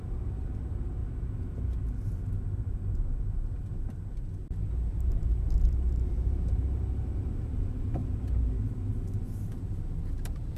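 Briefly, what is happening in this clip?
Car driving, heard from inside the cabin: a steady low road and engine rumble.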